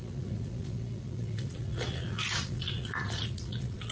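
Chewing a bite of a Korean corn dog with a crunchy crust and melted mozzarella, with a few crisp crunches of the crust about halfway through.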